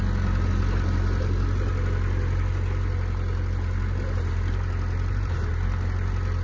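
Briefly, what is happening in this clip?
Komatsu D20P bulldozer's diesel engine running steadily with a low drone, with no clear revving.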